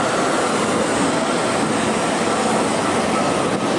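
Steady cabin noise inside a Boeing 777-300ER in flight: an even rush of engine and airflow noise with a faint steady hum.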